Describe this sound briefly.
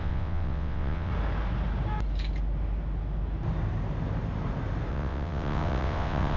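Semi truck's diesel engine idling steadily.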